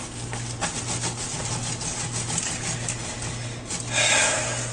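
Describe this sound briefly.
Spatula stirring and scraping a thick bait paste in a plastic tub.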